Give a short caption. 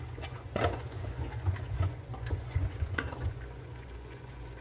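Mutton, onions and tomatoes sizzling in an aluminium pressure cooker while a wooden spoon stirs them, with a handful of sharp knocks of the spoon against the pot.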